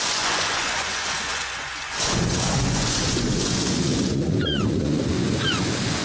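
Splashing, rushing water of a great white shark breaching, fading away, then a sudden deep surge of churning water about one and a half seconds in that keeps on, with two faint short high chirps later.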